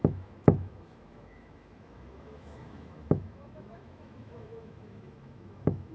Soundscapes > Urban
Splott - Hollow Plastic Knocking Voices Cars - Splott Road
fieldrecording, splott